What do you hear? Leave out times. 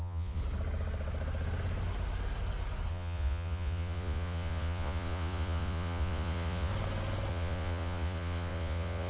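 Adventure motorcycle running at road speed, a steady low engine rumble with wind on the microphone.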